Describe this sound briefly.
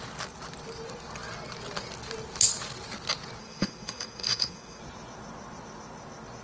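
Small scissors snipping a stem off a potted nerve plant (Fittonia albivenis).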